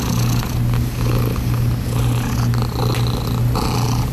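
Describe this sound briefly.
Domestic cat purring steadily close up while being petted: a low continuous rumble with a regular pulse.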